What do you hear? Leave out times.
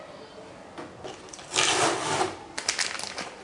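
Hands handling a 3D printer's back panel.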